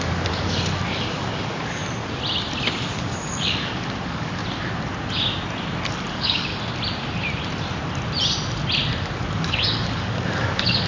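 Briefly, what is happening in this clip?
Forest ambience.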